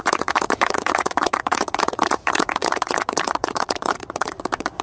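A small group clapping their hands in applause, many quick irregular claps that thin out and stop near the end.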